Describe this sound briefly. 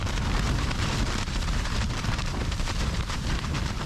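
Storm-force wind battering a small tent: the flysheet flapping and rattling without pause over a deep, loud rumble of gusts.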